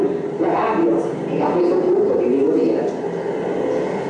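Speech from the soundtrack of an old archival documentary being shown on a screen, over a steady background hiss.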